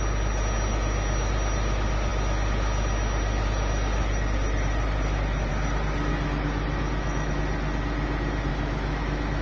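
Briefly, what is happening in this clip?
A steady mechanical drone, unchanging throughout, with a strong low hum and a few faint steady whining tones above it, like machinery or an engine running.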